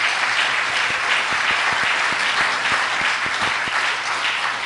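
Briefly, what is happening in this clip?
Audience applauding.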